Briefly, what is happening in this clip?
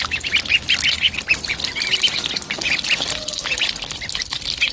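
A flock of ducklings peeping continuously, many short high-pitched calls overlapping, as they drink and dabble at a shallow basin of water.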